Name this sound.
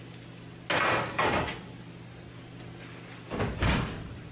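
oven door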